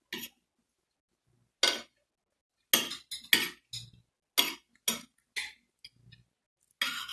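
Spoon and fork clinking and scraping against a plate while eating: about nine short, sharp strokes at uneven intervals.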